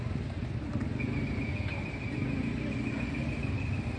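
Steady low rumble of motorcycle and car engines running on the street. From about a second in, a steady high-pitched whistle sounds over it.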